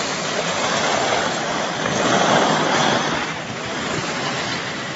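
Skis sliding over packed snow with a rushing hiss that swells about two seconds in, then fades.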